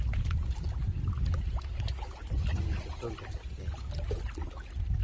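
River water splashing and lapping around men wading in it, with small irregular splashes and a steady low rumble of wind on the microphone.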